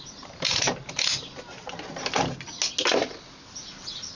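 Handling noise on a workbench: four short rustling, scraping bursts, the last two sweeping downward, as the soldering iron is settled in its holder and the hand is withdrawn.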